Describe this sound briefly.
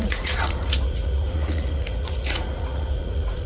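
Paper and cardstock being handled by hand: soft rustles and scattered light clicks and ticks.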